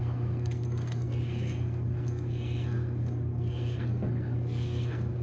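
A Labrador retriever puppy being lifted and handled: jingling and clicking from its collar, with several short, high squeaky whimpers, over a steady low hum.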